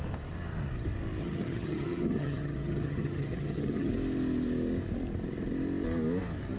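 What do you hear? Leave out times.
Yamaha YZ250X two-stroke dirt bike engine being ridden hard on a trail, revving up and dropping back over and over as the throttle is worked.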